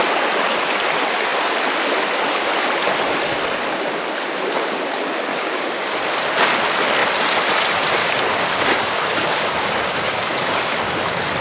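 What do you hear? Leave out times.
Shallow mountain river flowing over rocks and riffles, a steady rush of water.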